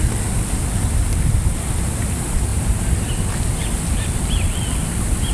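Wind buffeting the camera microphone: a steady, loud rumble, with a few faint high chirps in the second half.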